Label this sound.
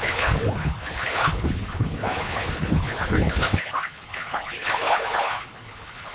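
water splashing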